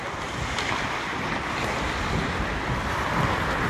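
Ice rink noise during hockey practice: a steady hiss of skate blades scraping and gliding on the ice, with a few faint clicks.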